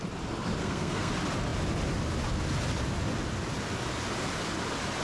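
Sea surf washing and breaking against the rocks of a jetty, swelling to its loudest about two seconds in, with wind buffeting the microphone.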